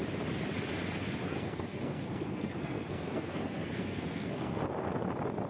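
Strong wind buffeting the microphone over the rush of waves and water around a small boat under way in rough sea. A faint high hiss drops away about four seconds in.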